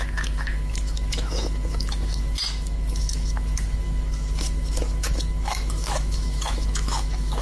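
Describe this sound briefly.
Close-miked eating of spicy beef bone marrow: many short wet chewing and biting clicks.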